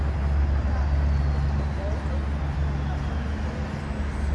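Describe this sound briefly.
Street traffic, with a large vehicle's engine running steadily close by as a deep, unbroken hum.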